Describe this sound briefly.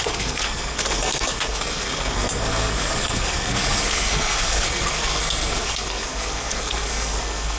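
In-cab sound of a Mitsubishi Shogun crawling along a rough, rutted track: a steady low rumble of engine and tyres, with frequent clicks, knocks and rattles as the vehicle jolts over the ruts.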